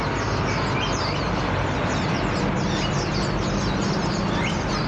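Many caged songbirds chirping and calling at once: dozens of short, quick, high chirps over a loud, steady background noise with a low hum.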